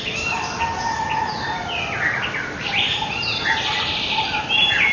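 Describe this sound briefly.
Several songbirds chirping and singing over one another, with quick high chirps and trills.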